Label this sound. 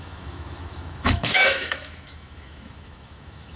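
air rifle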